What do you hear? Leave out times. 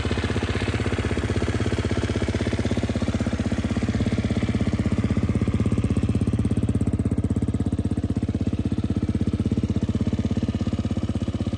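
GasGas EC 250F's single-cylinder four-stroke engine idling steadily, swelling slightly in level now and then.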